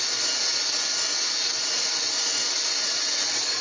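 Heat gun running steadily, its fan blowing hot air over a phone's glass screen to soften the adhesive underneath.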